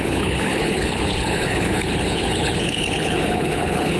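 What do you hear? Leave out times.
Go-kart engine running hard, heard from onboard the kart, its pitch rising and falling again and again as the kart speeds up and slows down around the track.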